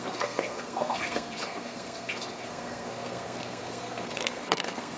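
Air stone bubbling in a tub of water fed by a small air pump: a steady, irregular patter of little bubble pops and splashes, with one sharp click near the end.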